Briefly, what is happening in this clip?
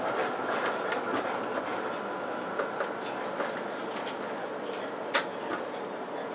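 Melbourne tram running on its rails, heard from the driver's cab: a steady running noise of wheels on track.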